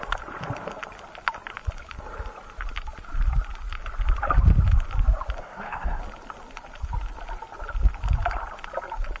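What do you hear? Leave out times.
Muffled underwater water noise heard through a camera's waterproof housing, with irregular low surges and thuds from the snorkeler moving through the water.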